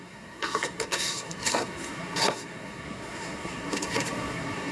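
Light knocks and clicks of wooden pieces being handled and set down on a hardboard table, the loudest about two and a half seconds in, over a steady low background noise that slowly grows louder.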